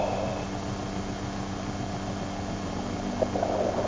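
A helmeted diver's breathing heard over the dive communication line: a rush of breath at the start and another near the end, over a steady electrical hum.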